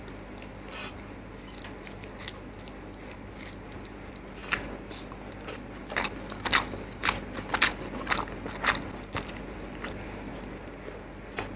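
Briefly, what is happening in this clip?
Close-miked eating by hand.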